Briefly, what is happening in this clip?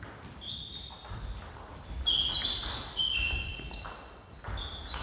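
Table tennis doubles rally.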